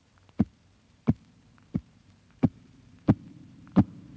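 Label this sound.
sound effect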